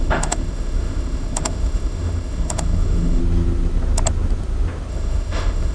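Computer mouse clicking four times, roughly a second apart, each click a quick double tick of press and release, over a low steady hum.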